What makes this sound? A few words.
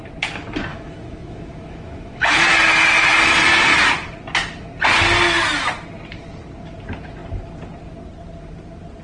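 power drill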